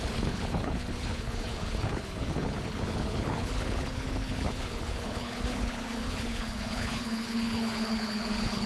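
3DR Iris+ quadcopter's four brushless motors and propellers buzzing steadily in flight, heard from the aircraft's own camera, with wind noise on the microphone. The pitch steps up slightly about halfway through.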